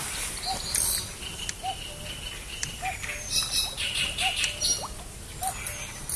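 Fishing reel being wound in while playing a hooked bream, with a short squeak about once a second and light clicks and rustles of handling.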